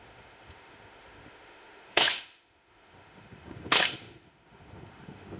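Two shots from an AR-15-style semi-automatic rifle, about one and a half seconds in and again under two seconds later, each a sharp crack with a short echo.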